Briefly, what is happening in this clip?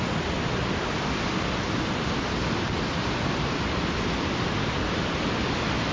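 Steady, loud rush of a fast-flowing stream.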